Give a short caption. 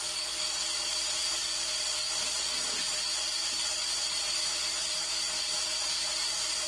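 Van Norman 777 boring bar running, its spinning cutter taking metal off the wall of an engine cylinder to bore it 40 over. A constant machine whine with a steady high-pitched tone.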